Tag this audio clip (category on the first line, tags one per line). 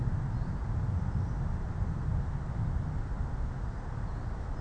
Soundscapes > Nature
soundscape
natural-soundscape
raspberry-pi
phenological-recording
meadow
alice-holt-forest
nature
field-recording